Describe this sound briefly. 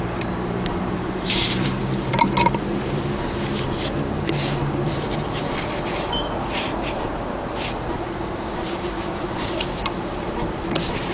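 Singer Model 99K hand-crank sewing machine stitching through denim.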